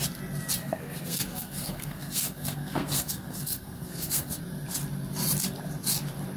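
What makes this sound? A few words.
knife cutting onion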